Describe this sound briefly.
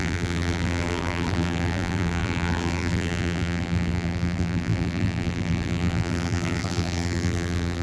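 Road traffic on a busy multi-lane road: cars and vans driving by in a steady rush of tyre and engine noise.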